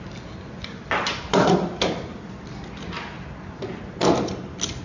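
Knocks and clunks of an inspection camera's metal wheel tray and telescopic pole being handled and set down on a wooden table, several sharp hits with the loudest about one and a half seconds in and again about four seconds in.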